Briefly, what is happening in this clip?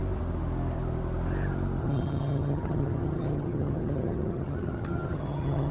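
Kawasaki Ninja 1000SX's inline four-cylinder engine running at low speed in slow traffic.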